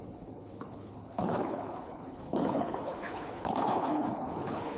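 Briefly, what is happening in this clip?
Padel rally: a padel ball struck by solid paddle rackets, six sharp cracks.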